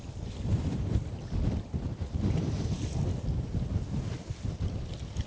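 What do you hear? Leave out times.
Strong wind buffeting the microphone, a low gusty rumble that swells and eases, over choppy lake water slapping around the boat.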